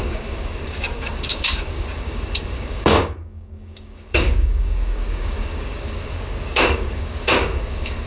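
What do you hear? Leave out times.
Pistol shots on an indoor range, including a Metro Arms 1911 being fired: about twenty sharp shots in slow, irregular strings, each with a short echo, over a steady low rumble.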